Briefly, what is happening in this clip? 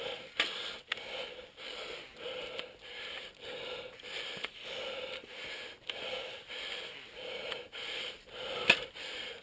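A climber's heavy, rapid breathing, in and out in a quick even rhythm from exertion and nerves while hauling up a steep rock slope on steel cables. A few sharp clicks or knocks stand out now and then.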